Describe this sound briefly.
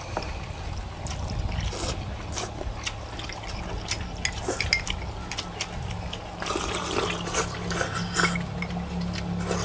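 Contestants slurping pho noodles and broth.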